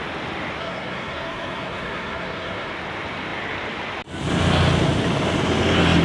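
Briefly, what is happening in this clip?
Steady rush of a fast, swollen muddy river.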